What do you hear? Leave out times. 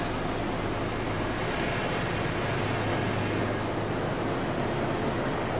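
Heavy rain pouring down, a steady hiss with no let-up.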